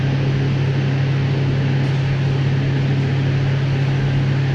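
Electric actuator motors of a MET LIFT UP functional medical bed running steadily, driving the bed into its chair position from the remote: a constant low motor hum with a faint hiss.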